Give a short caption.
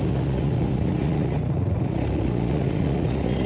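TVS Metro Plus 110 cc single-cylinder motorcycle engine running steadily under way, mixed with wind rush on the helmet-mounted microphone.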